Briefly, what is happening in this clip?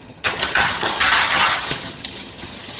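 Gloved hands rummaging in a bin of stored items: plastic bags rustling and crinkling.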